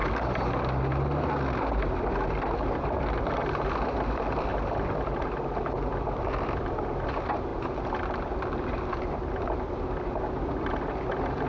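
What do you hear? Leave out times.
Jeep Wrangler TJ driving slowly over a rough dirt and gravel trail, heard from inside the cab: the engine runs low and steady under a constant crunch and patter of tyres on gravel and leaves, with scattered knocks and rattles from the body over bumps.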